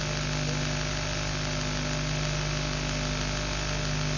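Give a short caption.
Steady electrical hum with hiss on the sound channel of an off-air satellite TV feed showing a caption, with no programme sound.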